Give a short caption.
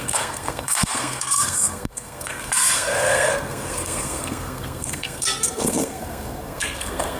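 Metal spoon clinking and scraping against a stainless steel bowl of instant noodles, with the noodles slurped and chewed close to a clip-on microphone. Several sharp clinks stand out.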